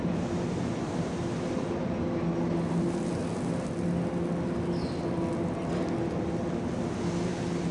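A steady, loud rumbling noise with a low hum running under it and no distinct events.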